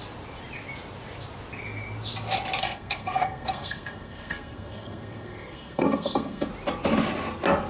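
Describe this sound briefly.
Irregular metallic clicks, taps and short clatters of hand tools and steel parts as a sprocket is fitted onto a lawnmower's drive shaft and secured with circlip pliers. A few sharp clinks stand out.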